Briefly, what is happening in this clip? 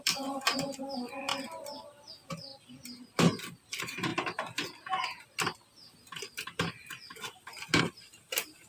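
Small clicks, taps and rustling as wires are handled and screw terminals are worked with a tester screwdriver on a plastic switch board.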